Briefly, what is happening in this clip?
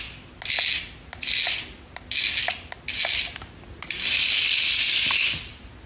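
A cat hissing repeatedly at a toy snake: several short hisses.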